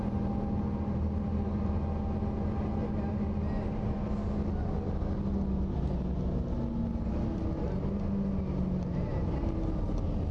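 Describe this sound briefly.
Cummins ISM diesel engine of a 2008 Gillig Advantage low-floor transit bus, heard from on board.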